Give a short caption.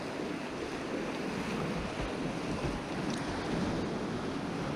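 Whitewater rapids rushing and splashing around a kayak running a class II–III river.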